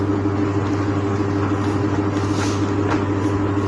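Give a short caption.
A steady low hum.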